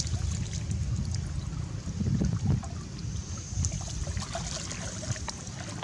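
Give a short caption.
Light splashing and dripping water as a wet macaque climbs out of a pond, with scattered small splashes, over a steady low wind rumble on the microphone.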